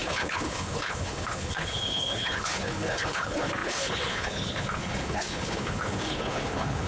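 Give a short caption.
Buns frying in a hot pan, sizzling, with a slotted metal spatula clacking and scraping against the pan in quick, irregular strikes.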